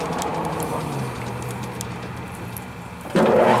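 Metal lathe running steadily while a tap is worked into the bore of the workpiece, with a few light clicks. A man laughs near the end.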